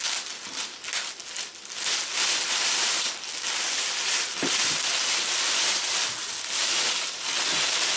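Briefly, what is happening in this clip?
Clear plastic bag crinkling and rustling as it is pulled off a telescope.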